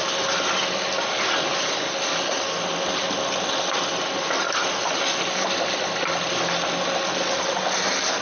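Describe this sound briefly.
Wooden spatula stirring a simmering coconut-milk curry in a nonstick frying pan: scattered scrapes and taps of the spatula against the pan over a steady, quiet sizzle of the bubbling sauce.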